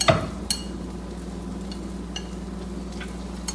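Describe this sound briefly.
Chopsticks tapping and scraping against a bowl and a frying pan: a scatter of light clicks.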